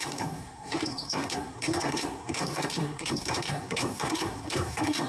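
Manual hydraulic cab-tilt pump on an LMTV military truck being worked with a pump bar: a fast, uneven run of mechanical clicks and knocks with each stroke as it pumps the cab up.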